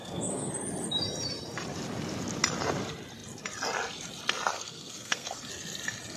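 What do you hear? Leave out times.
Birds chirping repeatedly over a steady outdoor background.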